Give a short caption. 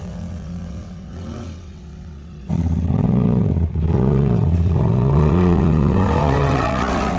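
Side-by-side UTV engine revving up and down in repeated throttle bursts as it works over rough ground.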